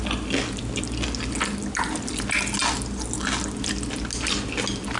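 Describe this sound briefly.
Close-miked eating of spicy ramen noodles and dumplings: chewing and wet mouth sounds, with many sharp, irregular clicks and clinks of chopsticks against ceramic bowls.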